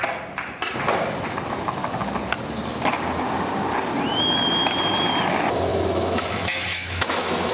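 Skateboard rolling, with several sharp clacks of the board in the first second and two more near the end. A short, high, steady squeal sounds about halfway through.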